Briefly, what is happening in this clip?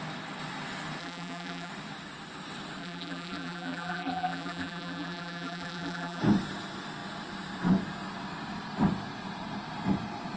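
GWR Modified Hall 4-6-0 steam locomotive No. 6990 Witherslack Hall, first with a steady hiss of steam.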